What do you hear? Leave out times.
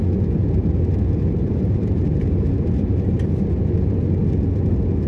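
Aircraft engines and airflow droning steadily: a heavy low rumble with a faint steady whine above it.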